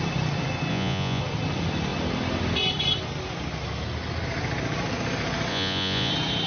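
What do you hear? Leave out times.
Road traffic on a wet street: vehicle engines running under a steady hiss.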